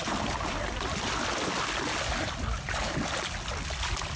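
Pond water splashing and sloshing as a seine net is dragged through it, with many short, sharp splashes of giant snakeheads thrashing at the surface.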